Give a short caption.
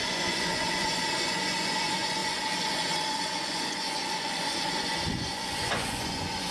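LMS Ivatt Class 2 2-6-0 steam locomotive running slowly past, a steady high-pitched tone over its running noise.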